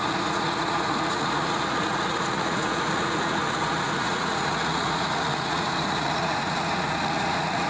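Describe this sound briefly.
Fiat 640 tractor's diesel engine powering a rice thresher, running loud and steady together.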